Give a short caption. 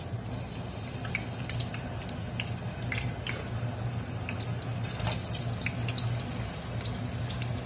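Thin potato slices frying in hot oil in a pan.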